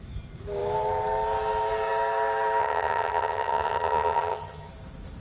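Steam locomotive's chime whistle sounding one long blast of about four seconds, a chord of several steady notes that cuts off sharply.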